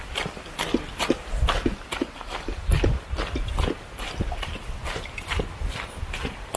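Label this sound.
footsteps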